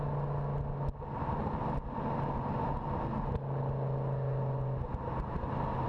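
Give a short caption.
Ford Focus ST mk2 exhaust, heard at the tailpipe, from its turbocharged 2.5-litre five-cylinder.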